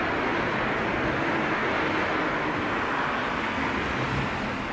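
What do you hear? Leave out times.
Road traffic on a busy multi-lane street.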